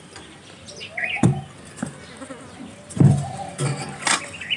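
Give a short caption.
Scattered knocks and clunks as an old iron axe head and a rusty steel pipe are moved and set down on sandy ground.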